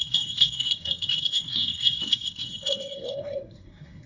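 Small bell on a dog's collar jingling steadily while the dog's neck is scratched, stopping about three and a half seconds in. Near the end a short, low call with a slight rise and fall.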